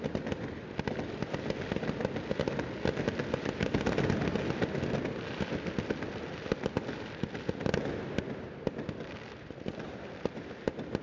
Rotterdam, Pieter de Hoochweg, Rotterdam, Netherlands - New Year´s eve fireworks
This was the second year in a row in which fireworks are forbidden in the Nederlands, allegedly, due to covid-19. With this measure, authorities intend to prevent that people suffer accidents and coming to emergency services to be treated. The previous year, it was possible to hear a few detonations here and there, however, this year people just decided to ignore this measure. Recorded with zoom H8
Zuid-Holland, Nederland